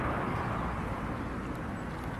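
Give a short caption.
A road vehicle passing by.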